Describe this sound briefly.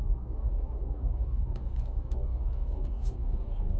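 Steady low rumble of a car's road and engine noise heard from inside the cabin while driving on a wet road.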